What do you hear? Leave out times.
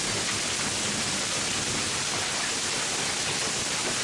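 Hailstorm: hail and rain pelting down in a steady, dense hiss that does not let up.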